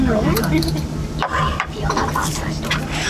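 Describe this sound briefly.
Plates and cutlery clinking on a restaurant table, with a couple of sharp clicks, over a steady low hum and background voices.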